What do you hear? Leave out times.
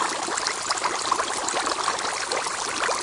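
Aquarium water steadily pouring and trickling, the unbroken splash of the tank's external filter returning water into the tank.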